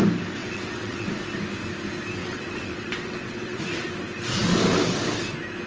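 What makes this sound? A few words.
stepper motor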